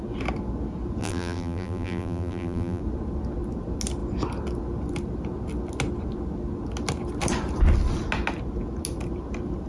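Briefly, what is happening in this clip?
Scattered faint plastic clicks and taps from fingers and a small pry tool working at the ribbon-cable connectors inside an opened Lenovo ThinkPad X240 laptop.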